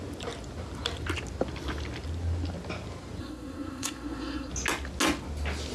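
Close-up chewing of a mouthful of spaghetti, with scattered short wet clicks. Two sharp, louder clicks come close together about five seconds in.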